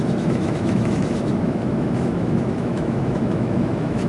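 Plastic test-well holder being gently shaken by hand on a cardboard sheet, faint scuffing and rubbing over a steady low hum. The scuffing thins out after about a second and a half.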